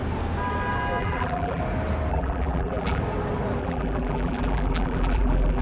Sounds from a worker unloading cases of beverages from a truck.
United States, 30 March 2022, ~11:00